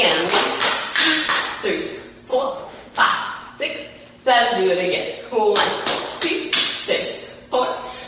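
Hands clapping and tapping in a slow hand-jive rhythm, a sharp strike every half second to a second. A woman's voice vocalizes along with the moves between the strikes.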